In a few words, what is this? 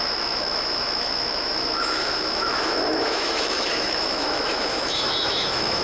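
insect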